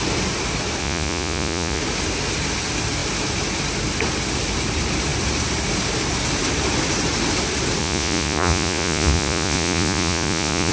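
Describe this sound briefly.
Steady rush of water spray in a WashTec SoftCare2Pro rollover car wash running its wash cycle on a car.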